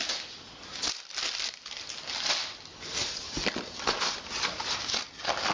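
Plastic wrapping on firecracker packets crinkling and cardboard boxes rustling as hands rummage through a carton, in irregular bursts.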